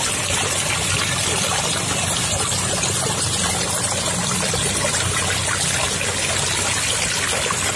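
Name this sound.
trickling water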